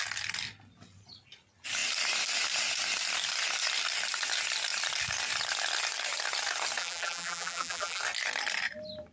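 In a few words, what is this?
spray can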